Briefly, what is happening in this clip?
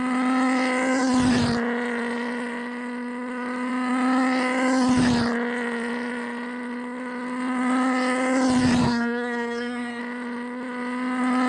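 Hz-tuned pulse jet engine with a 1-inch combustion chamber, driving a tether car around its circle: a steady, unbroken buzz on one fixed pitch with many overtones.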